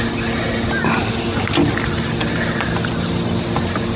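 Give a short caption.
Steady, fairly quiet low hum of a boat's motor running at idle.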